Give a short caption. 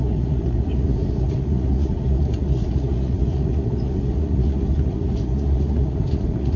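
Steady low rumble inside the cabin of an Airbus A330 airliner as it taxis, the engines at low power with the aircraft rolling along the taxiway.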